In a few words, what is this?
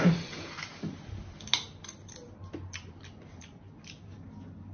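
seed cracking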